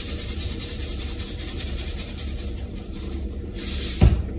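Salt being shaken from a plastic salt shaker into a pot: a faint, fast, even rattle that stops after about three and a half seconds, then a dull thump about four seconds in.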